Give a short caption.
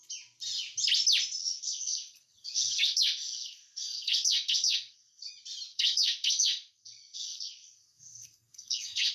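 Bar-winged prinia (ciblek) singing.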